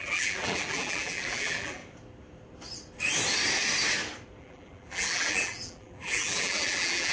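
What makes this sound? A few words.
RC car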